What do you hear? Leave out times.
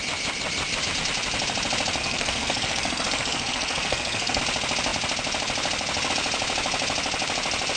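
PM Research No. 3A model horizontal mill engine running steadily at speed: a fast, even beat of exhaust puffs and mechanism clatter over a constant hiss.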